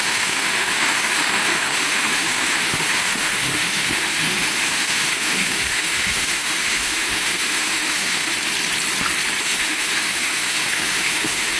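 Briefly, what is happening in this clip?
Heavy rain falling steadily, a dense even hiss that holds at the same loud level throughout.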